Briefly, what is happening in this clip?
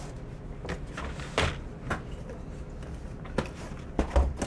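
Crinkling and tearing of wrapping as a sealed Panini Mosaic basketball hobby box and its card packs are ripped open by hand, with irregular clicks and taps of cardboard and cards being handled.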